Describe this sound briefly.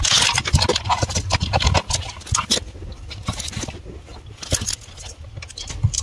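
Irregular clicks, taps and scrapes of gloved hands handling a plastic electrical box and a wall outlet with its wires attached.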